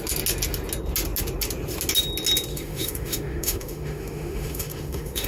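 A loose Stihl .325-inch saw chain clinking as it is handled onto the chainsaw's guide bar: a quick run of light metallic clicks that thins out after about three seconds.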